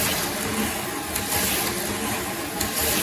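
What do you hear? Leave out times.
Electric slot cars running on a plastic slot-car track, their small motors whirring.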